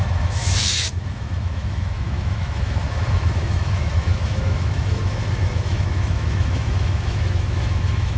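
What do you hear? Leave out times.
A lash-up of BNSF GE diesel-electric locomotives passing close by at full throttle, throwing black exhaust.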